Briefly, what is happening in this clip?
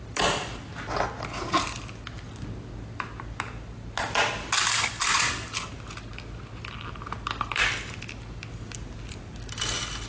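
Slime being squished and stretched by hand, giving bursts of sticky crackling and popping.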